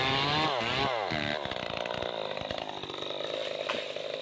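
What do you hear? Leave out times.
Stihl MS 381 two-stroke chainsaw cutting at full throttle through the trunk of an old teak tree, its pitch sagging and recovering again and again under load.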